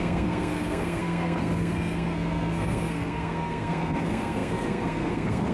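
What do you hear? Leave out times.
Running sound aboard a JR Kyushu 103 series electric train's motor car: a continuous rumble of the train under way.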